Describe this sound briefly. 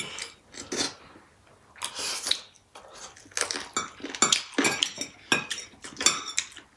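Close-up eating sounds: forks clinking and scraping on plates, with noodles slurped and food chewed.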